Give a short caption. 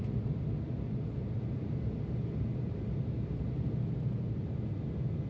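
Cabin noise inside an Embraer 170 climbing after takeoff: the steady, low, even rumble of its GE CF34 turbofan engines and the airflow past the fuselage, unchanging throughout.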